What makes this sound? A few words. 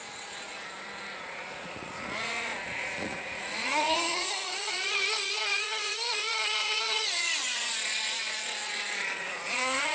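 nitro RC engine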